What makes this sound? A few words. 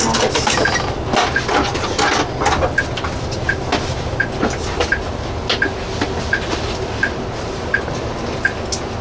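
turn signal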